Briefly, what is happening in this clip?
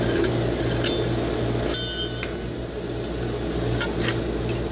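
Metal spatulas tapping, scraping and clinking on a steel rolled-ice-cream cold plate as they chop crushed Cheetos popcorn into the ice cream.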